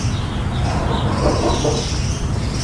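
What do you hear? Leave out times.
Henhouse ambience: chickens clucking on and off, with many short high chirps over a steady low rumble.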